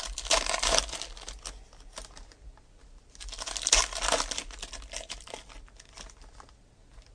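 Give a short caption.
Packs of Panini Select football cards being opened and the cards flipped through by hand.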